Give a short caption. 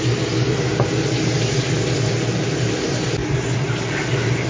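A steady hum and rushing noise.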